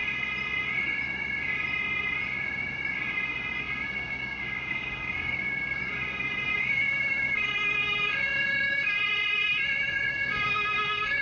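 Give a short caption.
German two-tone emergency siren (Martinshorn) on a THW Renault van, alternating steadily between a high and a low tone and growing louder as the van approaches.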